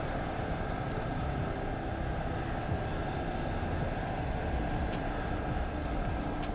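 A vehicle travelling steadily along the road, its running noise loud and even throughout.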